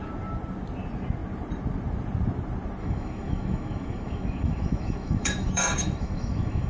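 A steel spoon knocking and clinking against glass bowls as jaggery and powder are spooned into a glass mixing bowl. Soft knocks run throughout, with two sharp clinks a little past the middle, the second the loudest.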